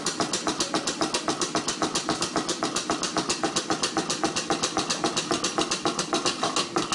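Homemade soda-can Stirling engine running on candle heat, its crank mechanism making a fast, even ticking at about six clicks a second.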